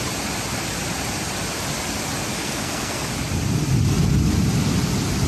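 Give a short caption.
Heavy rain falling steadily, with rolling thunder.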